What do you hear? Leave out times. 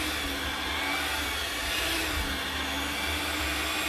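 Electric hand mixer with dough hooks kneading bread dough: a steady motor whine that wavers in pitch as the hooks work through the dough.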